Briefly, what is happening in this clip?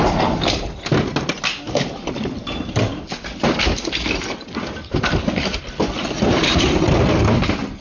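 Pieces of natural stone cladding clattering as they are thrown off a truck bed onto a pile, an irregular run of stone-on-stone clinks and knocks with denser bursts of clatter where several pieces land at once.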